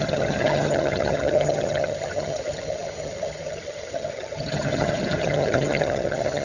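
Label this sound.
scuba bubbles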